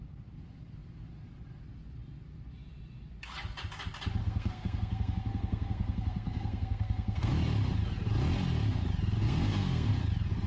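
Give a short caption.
Jawa 42 Bobber's 334 cc single-cylinder engine running through its exhaust.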